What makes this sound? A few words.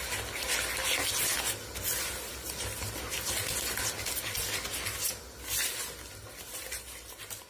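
spatula stirring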